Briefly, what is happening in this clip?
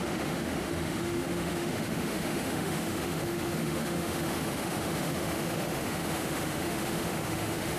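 Scania P270 street sweeper truck working: its diesel engine and machinery run steadily while the side broom brushes grit along the gutter.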